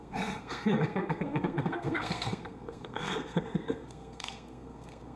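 Soft wordless laughter mixed with the rustle of a paper towel pressed onto cookie dough on a baking sheet, then a single sharp click near the end.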